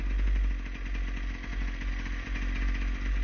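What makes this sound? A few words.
motorcycle engine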